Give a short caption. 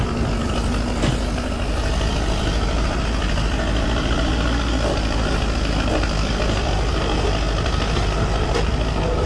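Diesel engine of a backhoe loader running under load while it digs and pushes soil.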